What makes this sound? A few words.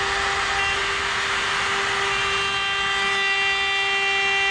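router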